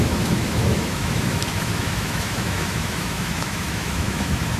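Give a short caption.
Thunder rumbling over steady rain.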